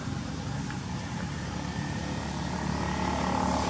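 A motor engine running steadily, growing louder about three seconds in.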